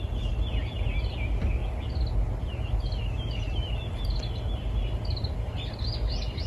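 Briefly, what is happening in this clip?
Many small birds chirping and twittering in a morning chorus over a steady low background rumble.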